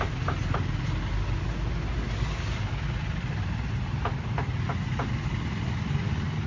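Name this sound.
cleaver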